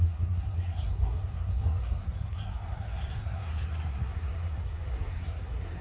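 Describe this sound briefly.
Low, uneven rumble of a Norfolk Southern freight train approaching from far down the line, with a few short bird chirps over it.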